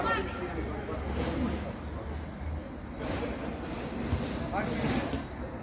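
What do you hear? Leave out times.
Voices calling out across an outdoor football pitch, on and off throughout.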